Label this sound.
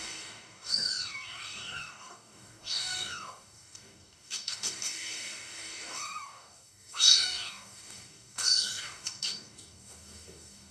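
kitten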